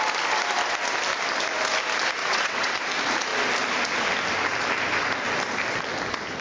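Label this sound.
crowd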